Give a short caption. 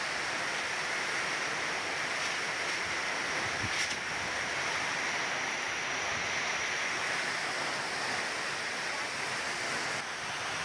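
Heavy rain and strong wind of a storm: a loud, steady hiss of pouring rain, with wind rushing through the trees.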